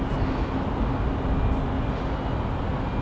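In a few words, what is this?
wind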